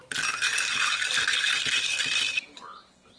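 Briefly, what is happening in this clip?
Hot coffee poured over ice in a small glass pitcher.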